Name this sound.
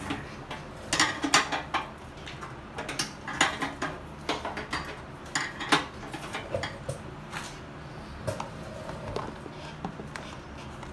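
hand tools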